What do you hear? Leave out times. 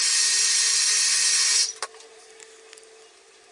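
Hair dryer blowing, a loud steady hiss with a faint fan whine, heating a stuck sticker to soften its adhesive.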